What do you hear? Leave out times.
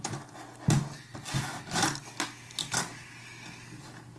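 Duct tape being handled, pulled and pressed: irregular sharp crackles and clicks.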